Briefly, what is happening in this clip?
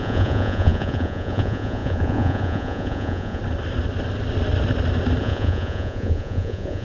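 Motorcycle engine running at low speed with road and wind rumble, picked up by a camera mounted on the bike as it rides slowly through queued traffic.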